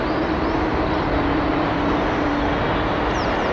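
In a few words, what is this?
jet airliner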